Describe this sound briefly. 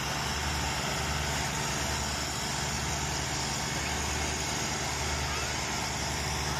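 Several diesel farm tractors, Massey Ferguson and Fiat models, running steadily under heavy load as they pull a loaded sugarcane trolley across soft ploughed ground. The engines keep up a continuous low pulsing throb with no letup.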